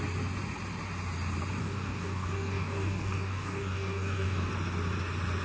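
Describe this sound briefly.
Komatsu D31P bulldozer's diesel engine running steadily with a heavy low drone, its higher noise swelling and sweeping up and down in pitch a few times.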